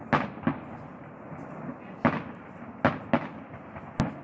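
Aerial firework shells bursting: a string of about seven bangs at uneven intervals. One near the end is a sharper, crisper crack than the rest.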